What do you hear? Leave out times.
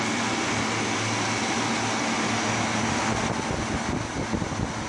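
Refrigeration condensing unit running steadily: the Bitzer semi-hermetic compressor and its condenser fan, a constant mechanical noise with a few steady tones in the later part.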